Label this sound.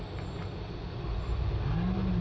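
truck engine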